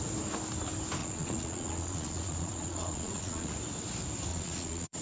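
Insects trilling in a steady high-pitched drone over faint outdoor background noise, the whole sound cutting out for an instant near the end.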